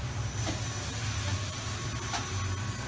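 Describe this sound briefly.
OKK VM-5 II vertical machining center with its Z axis being run: a steady low machine hum that grows and eases in strength, with a few faint clicks.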